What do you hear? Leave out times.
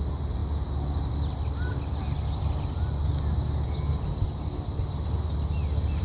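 Outdoor ambience.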